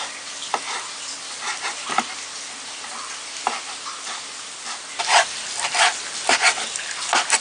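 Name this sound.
rooster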